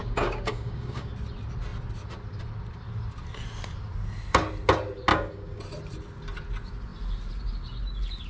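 A 2.5-inch metal pipe is being handled in a chop saw's vise. There are light clicks early, then three sharp knocks about four and a half seconds in, each leaving the pipe ringing briefly, over a low steady hum.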